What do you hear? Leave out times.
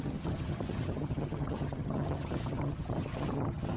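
Heavy wind buffeting the microphone on a moving motorboat, over the rush of water past the hull.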